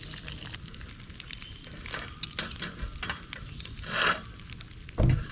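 Eggs sizzling in a skillet on a grate over a wood campfire, with the fire crackling in small ticks. A brief louder noise comes about four seconds in, and a dull thump near the end.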